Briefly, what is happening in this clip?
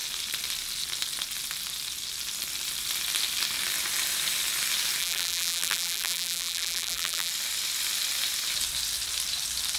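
Beef large intestines (daechang) and potato slices frying in their own rendered fat in a black grill pan, with a steady sizzle full of fine crackles and spatters.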